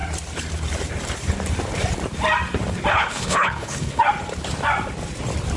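A hunting beagle gives voice in short, high yelping bays, about six of them, mostly in the middle of the stretch: a hound calling while it is on the chase. A steady low rumble of movement runs underneath.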